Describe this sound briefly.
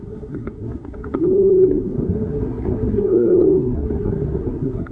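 Wind buffeting the camera microphone in flight under a paraglider, a steady rumble.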